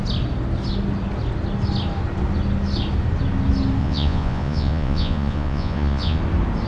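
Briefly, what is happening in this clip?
Street traffic.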